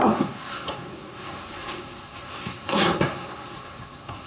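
A sharp knock of a kitchen item being set down on a stainless steel counter, then a softer knock about three seconds in.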